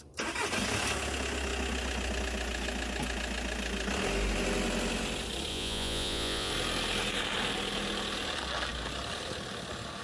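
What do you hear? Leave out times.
A vehicle door slams shut.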